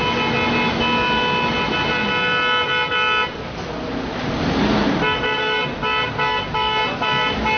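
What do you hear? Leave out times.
A vehicle horn held in two long, steady blasts.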